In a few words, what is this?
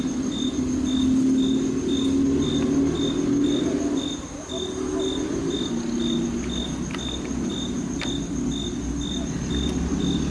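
cricket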